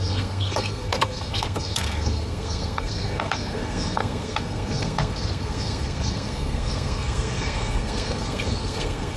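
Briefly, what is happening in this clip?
Small Torx screwdriver turning screws out of a sat nav's plastic back casing: scattered light clicks and taps of the tool bit, screws and plastic, about a dozen in all.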